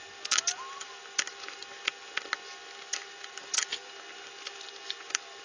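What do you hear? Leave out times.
Hand wood chisel paring and splitting waste from a CNC-carved Kauri pine panel during clean-up: irregular sharp cracks and scrapes as chips break away, over a faint steady hum.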